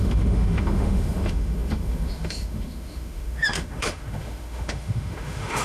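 Choshi Electric Railway train car rolling to a stop, its low rumble fading, with two sharp clicks about three and a half seconds in. A hiss of air starts about a second before the end.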